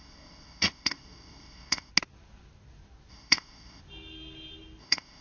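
Computer mouse clicking: two quick double-clicks, then two single clicks, with a faint brief tone in between.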